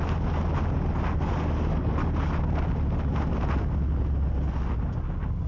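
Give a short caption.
Harley-Davidson Street Glide's V-twin engine running at road speed, with wind rushing over the microphone.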